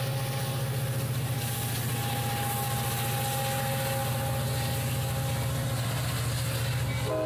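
Amtrak California bilevel passenger train rolling past, its F59PHI diesel locomotive running with a steady low rumble. Near the end a train horn starts, a chord of several notes.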